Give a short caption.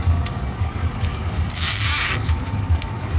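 Nylon zip tie being cinched tight through its ratchet.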